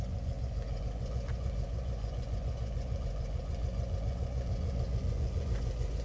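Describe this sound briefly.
1979 Ford F-150's 351M V8, with headers and dual stainless exhaust, idling with a steady low exhaust rumble.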